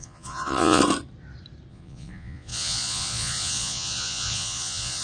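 A handheld spray nozzle hissing steadily at a small stencilled brass sword collar, starting about two and a half seconds in. A short, louder noise comes about half a second in.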